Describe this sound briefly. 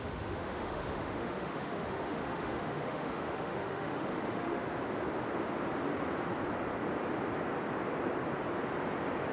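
Boeing 737-800's twin CFM56 jet engines running as the airliner rolls along the runway after landing: a steady rushing jet noise that grows gradually louder as it approaches.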